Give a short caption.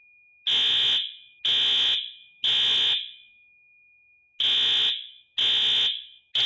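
Fire alarm horns sounding the temporal-three evacuation pattern.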